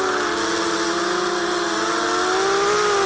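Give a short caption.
Four Tiger MT1306-10 3100kv brushless motors on a mini quadcopter spinning 5x3 two-blade props, heard from the onboard camera.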